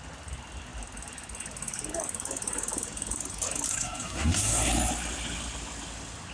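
Street traffic: a road vehicle running close by, loudest about four seconds in, over a steady low rumble.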